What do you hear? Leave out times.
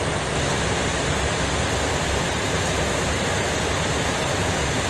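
Steady rushing noise in an Airbus A320ceo cockpit while the jet taxis, with a faint low hum under it and no change in level.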